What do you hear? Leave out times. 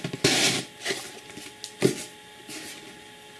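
Cardboard boxes and shrink-wrapped card packs handled close to the microphone: scattered taps, rubs and scrapes of card stock, with a few louder clusters of sliding and shuffling.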